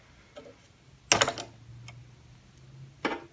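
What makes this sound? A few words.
workpiece handling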